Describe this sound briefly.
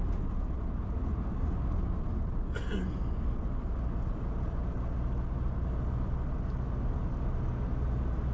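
Steady low drone of a Mercedes-Benz Sprinter van's diesel engine and road noise, heard from inside the cab while cruising at highway speed. Short stretches of an indistinct voice come and go over it.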